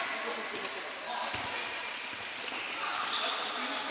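Players calling out in a large sports hall, with one thud of a football striking the hard court about one and a half seconds in.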